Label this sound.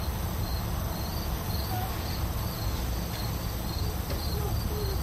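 cricket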